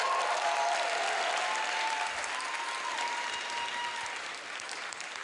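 Audience applauding, the applause dying away over the course of several seconds until only a few scattered claps remain near the end.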